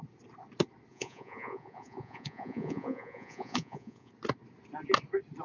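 Baseball trading cards being flipped through by hand, their edges snapping in a handful of sharp clicks at irregular intervals.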